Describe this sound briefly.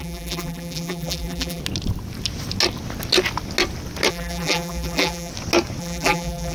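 Sharp knocks of a wooden stick being struck against something on the ground.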